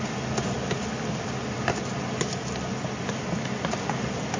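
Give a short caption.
Steady low hum of a fan or motor.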